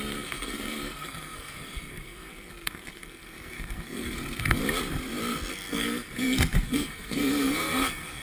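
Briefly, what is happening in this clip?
Dirt bike engine revving up and down over and over as the bike is ridden over rough trail.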